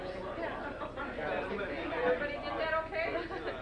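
Several people talking at once: room chatter with overlapping voices.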